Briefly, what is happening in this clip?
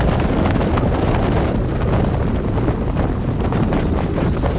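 Motorcycle riding at speed, heard as heavy wind buffeting the microphone with engine and road noise underneath.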